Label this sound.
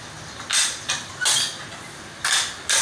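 mopping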